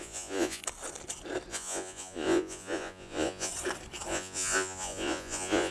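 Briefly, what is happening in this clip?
Close-up biting and chewing of white, snow-like frozen ice: dense, rapid crunching and crackling.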